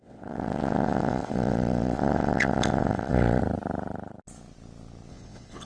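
Devon Rex kitten purring, a loud rhythmic purr that breaks and restarts with each breath, with two brief clicks midway. About four and a half seconds in it cuts off suddenly to a much fainter purr.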